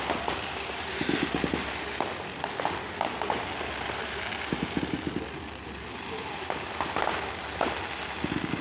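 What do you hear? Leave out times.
Aerial fireworks display.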